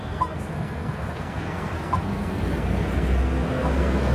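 City street traffic noise, with a motor vehicle's engine rumble growing louder from about two seconds in. A short high beep repeats about every second and a half throughout.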